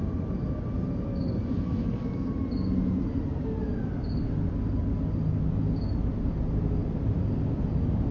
Olomouc, Czech Republic - Night at the Dome with cars and crickets
Near the Dome and the street traffic, trams and car on the cobblestones
September 2012